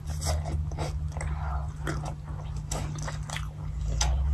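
Biting and chewing pepperoni pizza close to the microphone, with many small mouth clicks and crunches of the crust spread through the whole stretch.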